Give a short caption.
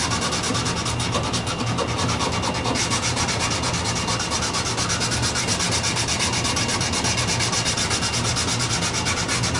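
A gloved hand rubbing dye into a bare wooden board: a steady scrubbing of glove on wood.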